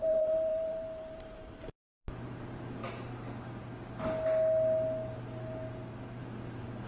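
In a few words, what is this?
chime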